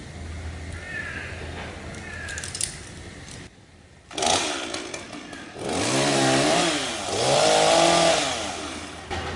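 Top-handle two-stroke chainsaw running and revved up twice, its pitch rising and falling with each rev. It comes in about halfway through, after a quiet stretch.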